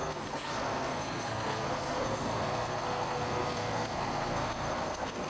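Fire truck engine running steadily under a dense rushing hiss, with scattered crackles.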